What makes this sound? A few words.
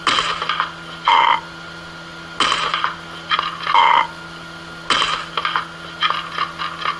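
parrot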